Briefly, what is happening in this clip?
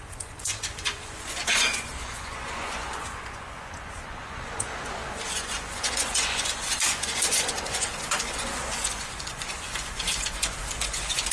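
Cables and their plastic connectors being handled and rerouted inside a PC case: scattered rustles, taps and clicks.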